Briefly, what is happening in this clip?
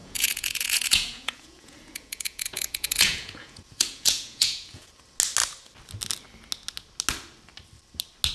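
Flush cutters clipping and snapping resin support structures off 3D-printed resin parts.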